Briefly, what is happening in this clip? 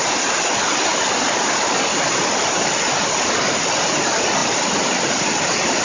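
Waterfall cascade: white water rushing over rock ledges close to the microphone, a loud, steady, unbroken noise.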